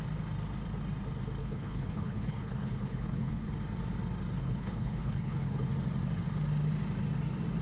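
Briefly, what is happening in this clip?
Motor vehicle engine running steadily while on the move, a continuous low-pitched sound with no breaks.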